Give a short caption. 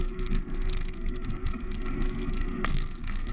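Wind and road rumble on the microphone of a camera mounted on a moving bicycle, with frequent small knocks and rattles and a steady low hum underneath.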